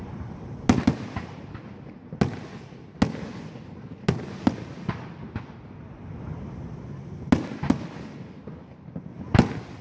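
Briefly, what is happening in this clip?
Aerial firework shells bursting overhead.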